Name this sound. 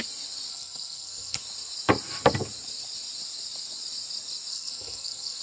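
hoe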